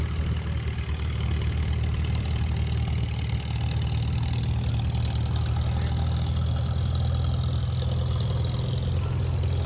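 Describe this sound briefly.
Antique farm tractor engine running steadily.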